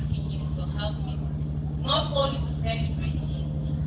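A woman speaking into a microphone, her voice carried over a sound system, with a steady low hum underneath.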